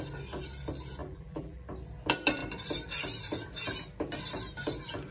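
Metal spoon stirring chicken broth with agar-agar powder in a steel pot, clinking against the pot's sides and bottom two or three times a second, with one sharper clink about two and a half seconds in.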